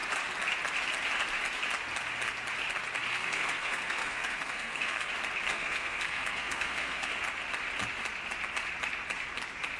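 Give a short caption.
Legislators applauding together.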